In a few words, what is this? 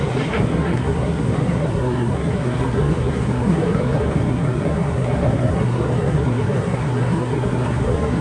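machine hum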